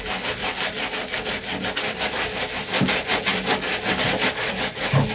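A sponge scrubbing a cat's wet, soapy fur in quick rhythmic rubbing strokes, several a second.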